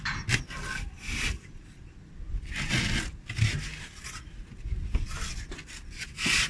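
A brick scraping and rubbing against foam insulation board and brickwork in irregular strokes. It is the sound of a brick that has dropped into the gap behind the wall being worked loose and pulled out.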